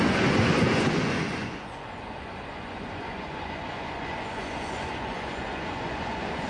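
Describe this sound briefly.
A train of locomotives led by a DB class E94 electric locomotive, with a steam locomotive in its consist, rolling along the track.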